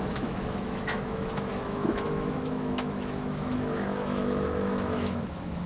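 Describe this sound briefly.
Street-side background of traffic and a steady low hum.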